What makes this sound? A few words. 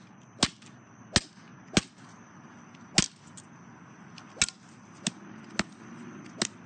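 cracks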